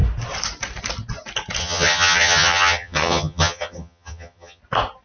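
Foil wrapper of an O-Pee-Chee Platinum hockey card pack being torn open and crinkled for about three seconds, then a run of short clicks and snaps as the cards are pulled out and flicked through by hand.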